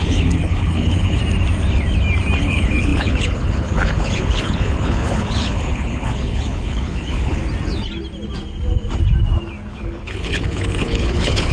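Outdoor ambience of small birds trilling twice, a couple of seconds each, over a low steady rumble.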